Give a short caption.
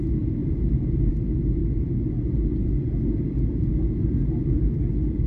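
Steady in-flight cabin noise of a Boeing 737-800 heard from a window seat: a constant deep roar of the CFM56 engines and airflow over the fuselage.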